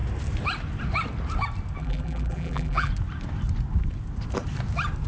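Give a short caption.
Labrador retriever walking, picked up by a camera harnessed to its back: a steady low rumble from the dog's body and steps.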